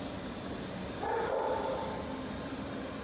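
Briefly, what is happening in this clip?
Crickets chirring steadily in one high, even drone, with brief louder calls in small clusters.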